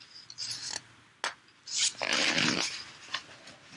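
Paper pages of a picture book rustling as the book is handled and turned, with a single sharp click about one and a half seconds in.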